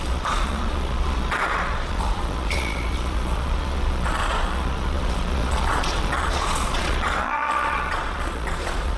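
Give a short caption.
Table tennis rallies: a ball clicking sharply off bats and table in quick strings of hits, with pauses between points.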